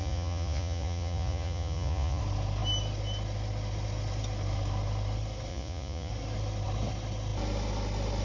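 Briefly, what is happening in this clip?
Diesel engines of a JCB 3DX backhoe loader and farm tractors running steadily, with the engine note shifting abruptly a few times.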